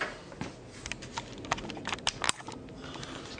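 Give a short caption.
Handling noise from a handheld camera being picked up and carried.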